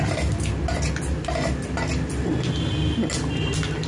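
A metal spoon clinking and scraping against stainless steel dishes and a pan as spices are spooned in and stirred: a run of irregular light clinks, with a louder knock near the end.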